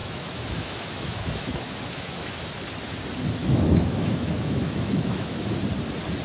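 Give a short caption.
Violent storm downburst winds driving heavy rain, the gusts buffeting the microphone with a low rumble.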